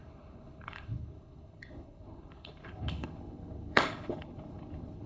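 Small plastic candy tub with a blue lid being handled: faint taps and ticks, then a sharp plastic click about four seconds in, followed by a smaller one.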